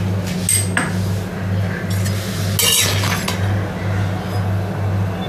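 A metal spatula and spoon clink and scrape against a tawa griddle, with a louder scrape about two and a half seconds in as the spatula slides under the naan. A steady low hum sits underneath. The sound cuts off abruptly just before the end.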